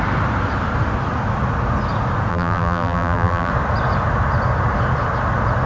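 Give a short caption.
Citation business jet taking off.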